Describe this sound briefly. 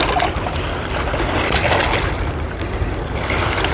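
Small waves lapping and trickling at the river's edge over a low steady rumble.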